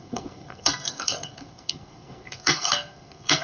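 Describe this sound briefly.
Metal fork clinking and scraping against a ceramic bowl while scooping mashed potato: about seven sharp, separate clinks, some briefly ringing.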